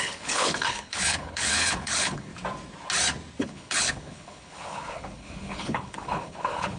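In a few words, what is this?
chain and wood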